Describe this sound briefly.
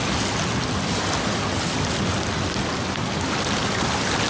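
Shallow stream running steadily over rocks: an even rushing of water.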